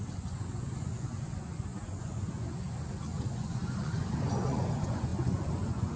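A motor vehicle's engine running, a steady low rumble that swells louder for a couple of seconds around the middle.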